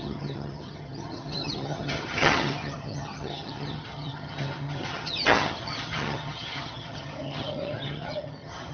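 Small birds chirping in the background in many quick, high, falling chirps. About two seconds in and again about five seconds in come two short scratchy strokes, a pen drawing lines on paper.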